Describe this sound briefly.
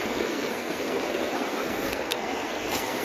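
Creek water rushing steadily over a line of rocks.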